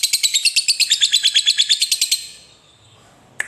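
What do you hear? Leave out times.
Fischer's lovebird calling: a few sharp chirps.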